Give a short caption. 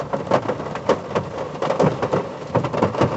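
Rain pattering on a 1985 Cadillac Cimarron, heard from inside the car.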